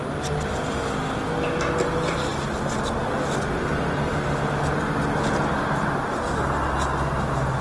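Steady low mechanical hum with a few light clicks and scrapes of hand work on a condenser's metal fan guard, and one sharper click near the end.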